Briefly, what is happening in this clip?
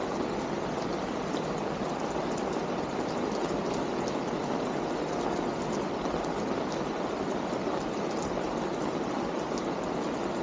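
Steady rain falling, with water running off and scattered drops ticking.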